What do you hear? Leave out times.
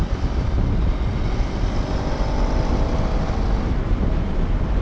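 Motorcycle being ridden at speed: a loud, steady rush of wind buffeting the rider's microphone, with the engine running underneath.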